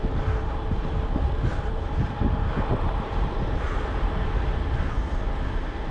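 Wind rushing over the microphone of a bicycle moving fast, a steady low rumble with a faint constant hum under it.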